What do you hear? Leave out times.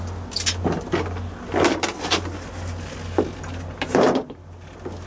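A steady low hum with a series of irregular knocks and thumps from footsteps and handling on a boat's deck.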